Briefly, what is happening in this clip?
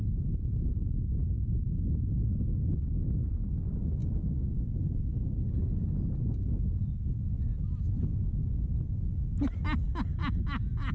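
Wind buffeting the kayak-mounted camera's microphone: a loud, steady low rumble.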